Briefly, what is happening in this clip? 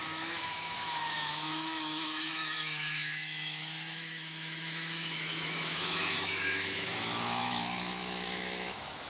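Several small 50cc two-stroke engines, a mini quad, a moped and a scooter, revving hard and racing past close by, overlapping in pitch that climbs and drops as each one accelerates and backs off.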